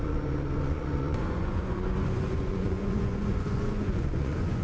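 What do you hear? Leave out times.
Kawasaki ZX12R's inline-four engine running under way.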